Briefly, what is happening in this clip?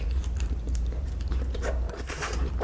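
Close-miked chewing of a fried rice cake and sausage skewer (sotteok-sotteok), with many small wet clicks and crackles of the mouth and food, over a steady low hum.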